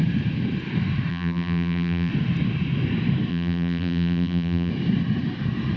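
British Airways Airbus A320-232's IAE V2500 turbofan engines at takeoff thrust: a steady jet rumble with a fainter whine above it, as the airliner rolls down the runway and lifts off.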